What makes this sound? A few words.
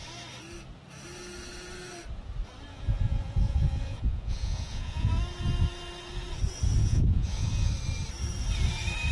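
RC excavator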